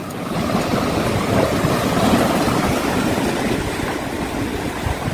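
Sea waves washing and splashing over shoreline rocks: a steady rush of surging water that swells a little about a second in.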